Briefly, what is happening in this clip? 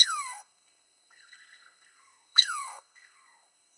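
Squirrel calls.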